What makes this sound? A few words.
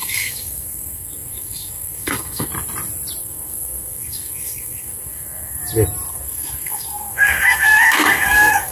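rooster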